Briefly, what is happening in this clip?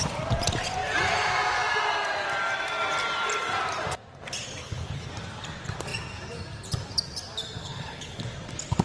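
Volleyball being played in a gym: sharp knocks of the ball being hit and landing, with players shouting several times over background chatter.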